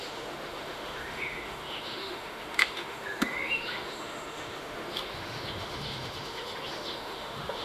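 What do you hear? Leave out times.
Small birds chirping and twittering on and off over faint steady outdoor background noise, with a few brief knocks.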